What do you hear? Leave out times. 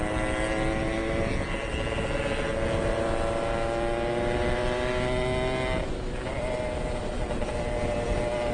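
Yamaha RX-King's two-stroke single-cylinder engine running under way, its pitch climbing slowly as the bike gathers speed.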